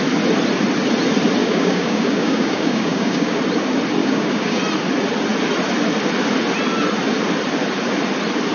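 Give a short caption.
Steady rush of ocean surf breaking on the shore, an even, unbroken noise.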